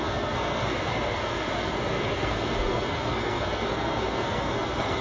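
Whole red snapper frying in hot oil in a pan, the oil sizzling steadily.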